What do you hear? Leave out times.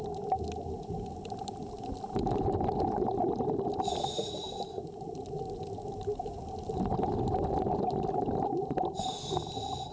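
Scuba diver breathing through a regulator, heard underwater.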